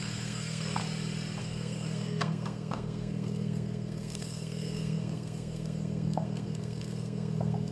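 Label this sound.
mechanical hum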